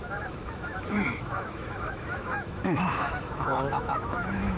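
A flock of geese honking steadily in the background, many overlapping calls. About three seconds in comes one louder, sharply falling cry.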